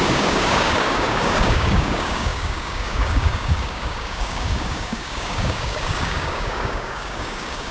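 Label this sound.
sea waves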